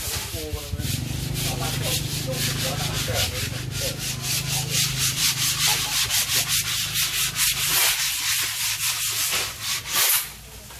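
Hand sanding of a wooden boat hull with sandpaper: quick, even back-and-forth strokes, roughly three a second, by more than one person working at once.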